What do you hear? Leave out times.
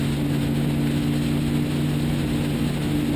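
Motorcycle engine running at highway cruising speed, recorded from the bike itself, with a steady rush of wind noise.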